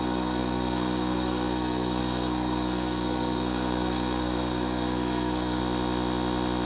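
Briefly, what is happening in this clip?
Electric high-pressure inflation pump running steadily with a loud, even motor hum as it inflates an inflatable boat's tubes through its hose.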